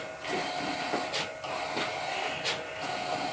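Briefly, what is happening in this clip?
Large-format roll-paper printer running as it prints.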